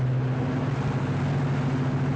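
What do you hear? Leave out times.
Class 55 Deltic diesel locomotive's twin Napier Deltic two-stroke engines working under power as it hauls its train away. A loud, steady engine drone that shifts slightly in pitch a few times.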